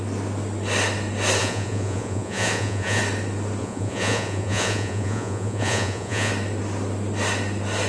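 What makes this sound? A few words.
breathing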